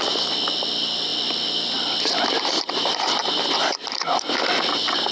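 A night insect chorus of crickets or katydids, a steady high-pitched trilling. From about halfway through, short rustling and clicking noises come and go over it.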